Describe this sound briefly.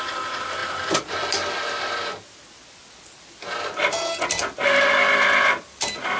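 Cricut Explore Air 2 cutting machine running a cut: its motors whine in changing pitches as the carriage moves across the mat and the rollers feed it back and forth.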